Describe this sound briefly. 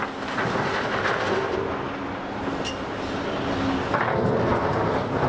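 Heavy earthmoving machinery working, most likely the Volvo EC750E L excavator and A60H articulated dump truck: diesel engines running under load, with a steady whine that swells and dips over a dense rumble and clatter.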